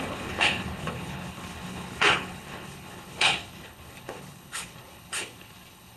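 Plastic drive-bay covers being snapped into the front of a computer tower case: three sharp clicks, the loudest about two seconds in, then three fainter clicks.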